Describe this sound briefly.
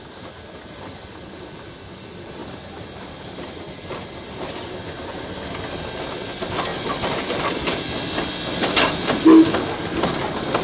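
Shay No. 2 geared steam locomotive rolling slowly along the track, growing louder as it approaches.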